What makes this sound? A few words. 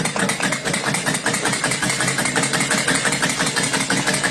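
steam engine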